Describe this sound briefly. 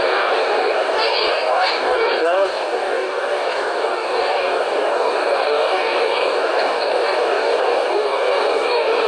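Indistinct crowd chatter, steady throughout.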